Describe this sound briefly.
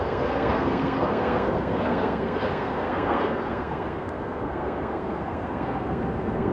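Jet noise from a Boeing 767-300ER's General Electric CF6 turbofan engines.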